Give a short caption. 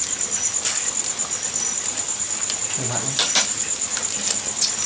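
Crickets chirring steadily at a high pitch over a crackling wood fire.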